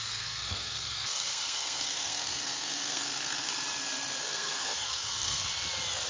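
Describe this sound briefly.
Battery-powered electric angle grinder fitted with a chainsaw bar and chain, running and cutting through branches and small tree trunks, in several cut-together shots.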